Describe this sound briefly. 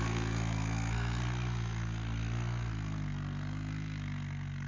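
Honda 350 ATV engine running under throttle as the quad pulls away on a muddy trail. Its pitch holds fairly steady.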